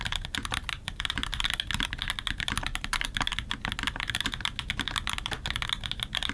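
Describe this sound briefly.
Continuous typing on a Merisi Sessantacinque 65% custom mechanical keyboard, top-mounted with a carbon fiber plate, lubed and filmed OP Black switches and GMK keycaps: a steady stream of crisp keystroke clacks with a few short pauses.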